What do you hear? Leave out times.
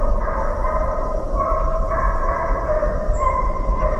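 A pack of deer hounds baying on a track, several long overlapping calls that shift in pitch.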